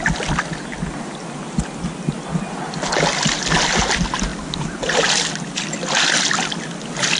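Hooked channel catfish thrashing and splashing at the surface in shallow water, in several short bursts from about three seconds in.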